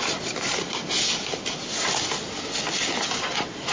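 Soft, irregular rustling and brushing of paper as the pages and tucked-in tags of a handmade journal are turned and handled.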